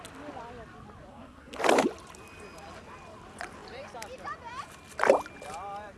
Flughfeld Aspern swimmers and stones, Vienna
artificial lake at the new development site at the former Flughfeld Aspern